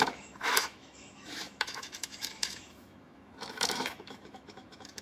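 Scattered light clicks and taps, with a few short louder noises near the start and about three and a half seconds in.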